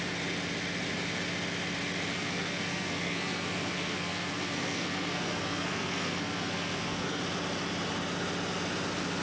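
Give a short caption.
Floatplane engine and propeller running steadily in flight, heard from inside the cabin: an even, unchanging hum with a few steady low tones.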